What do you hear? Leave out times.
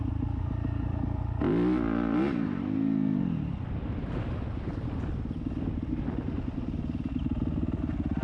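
Dirt bike engine running under way on a gravel trail, revving up and falling back again and again as the rider works the throttle and gears.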